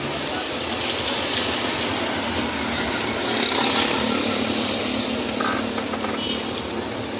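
A car driving along a busy street, heard from inside the cabin: steady road and engine noise that swells about halfway through.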